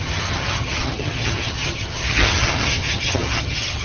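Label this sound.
paper rubbing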